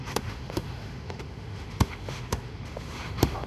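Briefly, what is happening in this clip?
Boxing gloves striking a coach's focus mitts.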